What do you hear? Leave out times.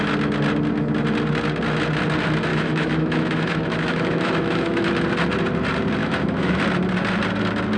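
Ikarus 280 bus's diesel engine running under way, heard from inside the bus, with road noise. Its pitch rises and falls as the bus speeds up.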